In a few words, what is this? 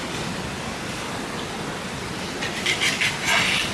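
paper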